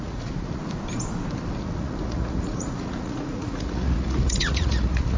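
Wind rumbling on the microphone in strong gusts, swelling near the end, with a few short high chirps from small birds at a feeder and scattered light clicks. Just before the end comes a quick cluster of falling high notes.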